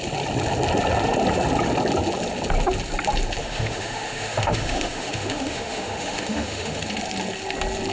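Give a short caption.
Underwater sound.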